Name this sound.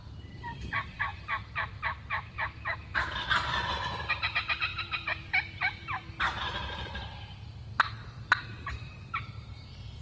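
wild turkey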